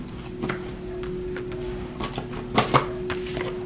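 Tarot cards being handled and shuffled by hand: light irregular card clicks and taps, the sharpest just before three seconds in, over a faint steady hum.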